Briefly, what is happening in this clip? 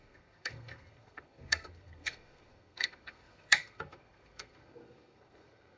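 Irregular small clicks and taps of plastic and metal as wires are pushed onto the terminals inside an electric iron's opened handle, with a few faint knocks.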